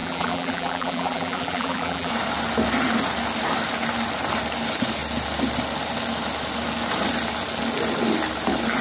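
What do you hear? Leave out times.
Thick tomato sauce simmering in a frying pan.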